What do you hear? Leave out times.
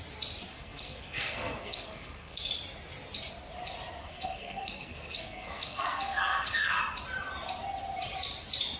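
A cat licking its own fur.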